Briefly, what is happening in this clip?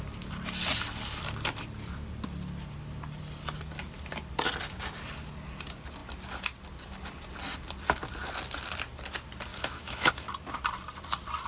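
Hands packing stationery into a cardboard mailer box: plastic-wrapped items crinkling, paper rustling and many small sharp clicks and taps as rolls of washi tape, pens and packets are set in and shifted, over a low steady hum.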